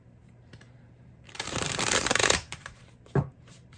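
A deck of tarot cards being shuffled in the hands in one quick burst of about a second, starting about one and a half seconds in, followed by a short thump near the end.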